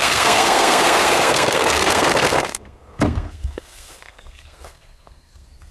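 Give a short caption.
Deer feed pouring from a bag into a plastic gravity feeder's hopper.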